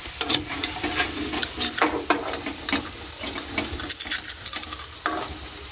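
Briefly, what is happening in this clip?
Crisp fried papad rattling and clattering as a wire mesh skimmer scoops them out of hot oil and tips them onto a plate, with the frying oil sizzling underneath. The clicks come in quick irregular clusters.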